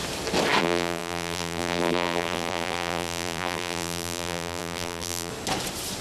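A person in a hakama is thrown and falls on a foam exercise mat: two rustling thuds of body and cloth on the mat, about a second apart, the second the louder. Softer rustles and bare footsteps on the mat follow.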